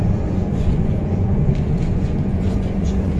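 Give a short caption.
Cabin sound of a MAZ-103T trolleybus on the move: a steady electrical hum from the traction drive over road and tyre noise.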